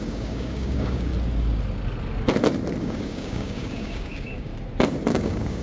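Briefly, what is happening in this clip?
Aerial fireworks going off overhead.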